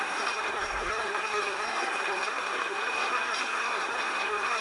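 Metal lathe running steadily at about 250 RPM under power feed, a scissor-type knurling tool rolling a knurl into the turning workpiece, with a steady high whine.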